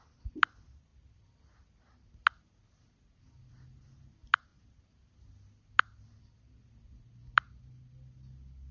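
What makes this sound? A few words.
click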